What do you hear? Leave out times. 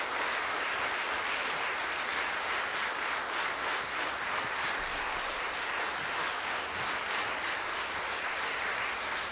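A large audience applauding.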